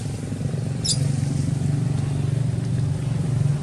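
A motor vehicle engine running steadily with a low hum. A short high chirp sounds once, about a second in.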